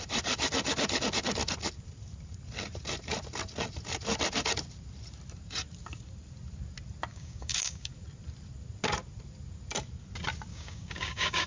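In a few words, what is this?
hand saw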